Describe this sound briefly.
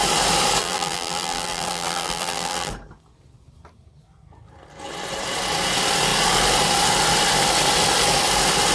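Sewing machine running steadily at speed while fabric is hand-guided under the needle for free-motion embroidery.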